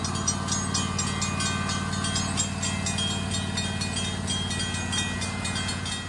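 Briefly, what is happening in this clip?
A 7.25-inch gauge miniature Union Pacific diesel train running on its track over a rapid, steady clicking.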